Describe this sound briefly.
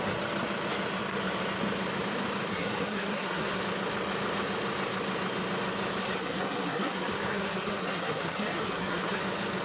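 A large truck's diesel engine idling steadily, a constant low hum with a fine rapid pulse.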